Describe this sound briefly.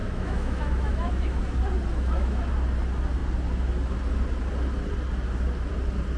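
Busy city street.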